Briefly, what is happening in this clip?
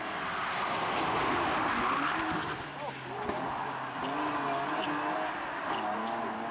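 Rally car's engine revving hard as it passes and accelerates away along the stage, its pitch rising and dropping with the gear changes. Tyre noise on the road surface is mixed in.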